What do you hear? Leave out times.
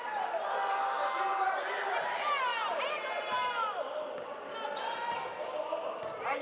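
A basketball game in play in a gymnasium: a ball dribbling and bouncing on the hardwood court, under a steady din of unintelligible voices echoing in the hall.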